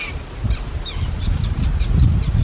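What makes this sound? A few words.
hawk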